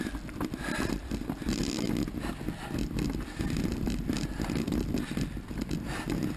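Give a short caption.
Mountain bike ridden over a rough dirt trail: tyres rolling over dirt and debris, with the bike rattling and knocking over bumps throughout.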